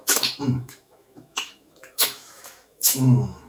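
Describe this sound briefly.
Close-up eating sounds from fufu with okra soup being eaten by hand: scattered sharp, wet mouth clicks and smacks.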